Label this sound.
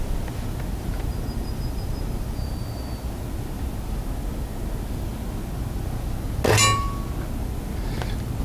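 air rifle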